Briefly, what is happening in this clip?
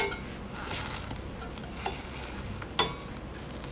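Slotted metal spatula scraping and clinking against a stainless steel frying pan as a pancake is pressed and shifted.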